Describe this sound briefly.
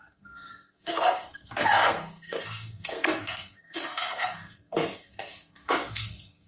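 Metal spatula scraping and knocking against an aluminium pressure cooker while goat trotters, onions and masala are stirred and sautéed until the oil separates.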